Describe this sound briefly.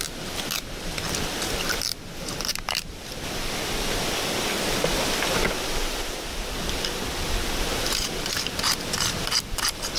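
Steady loud rush of a waterfall, with a thin metal crevicing tool scraping and clicking against bedrock and loose gravel in spells.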